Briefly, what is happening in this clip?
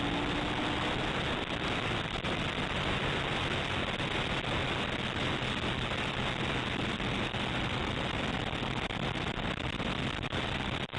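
Ducati 888's 90° V-twin engine at racing speed, heard from an onboard camera under heavy wind rushing over the microphone. The engine note rises briefly a couple of times as the bike accelerates.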